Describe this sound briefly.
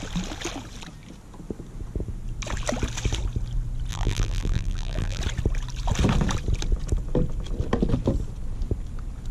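Water splashing and sloshing around a kayak, with knocks and rattles against the hull, in several short bouts over a low steady rumble.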